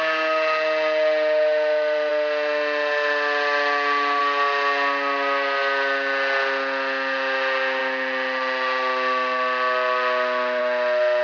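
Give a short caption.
Modified WW2 Elektror L1/F2 combination motor siren (a three-port high-tone unit bolted directly onto a nine-port low-tone unit) sounding loud with many overtones, its pitch sinking slowly and steadily.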